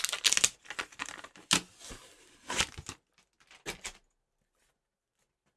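A thin acrylic lid being handled and set onto a small aluminium-framed case, where magnetic tape on the lid meets steel strips round the edges. A scraping rustle at the start, then a few sharp taps about a second apart as the lid seats.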